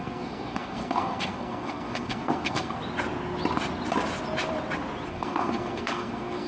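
Tennis rally on a clay court: sharp knocks of the ball off polyester-strung rackets and its bounces, about one every second, with shoes shuffling on the clay between shots.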